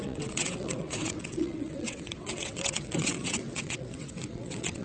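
A plastic 4x4 speedcube being turned fast by hand, its layers snapping round in a rapid, irregular clatter of clicks.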